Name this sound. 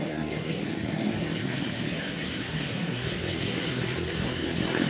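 engine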